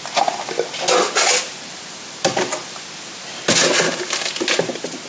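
Clear plastic deli containers and a cardboard box being handled: a handful of short crinkles and light knocks, the busiest stretch about three and a half seconds in.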